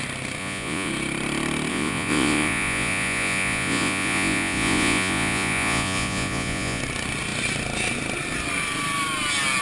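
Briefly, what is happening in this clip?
Motorcycle engine heard up close from the rider's helmet camera while riding, revving up and easing off again and again, with wind rushing over the microphone.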